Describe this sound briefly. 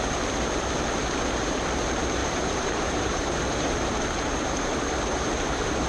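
Steady, even outdoor hiss with no distinct events, with a thin, steady high-pitched tone running over it.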